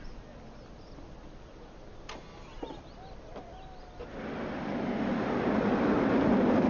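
Audi A6 e-tron concept electric car approaching on asphalt. It is quiet at first, then a rushing tyre-and-road noise builds steadily from about four seconds in as the car draws near.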